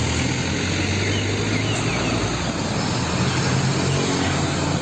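Diesel engine of a heavy UD Trucks dump truck running as the truck drives past, with a steady low hum and road noise.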